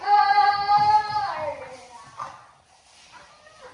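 A toddler's voice singing out one long held note for about a second and a half, dropping in pitch at the end. A few short, quieter vocal sounds follow.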